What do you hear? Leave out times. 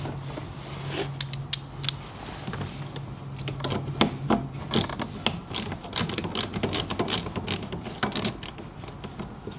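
A hand ratchet with a 10 mm socket clicking as bolts are backed out.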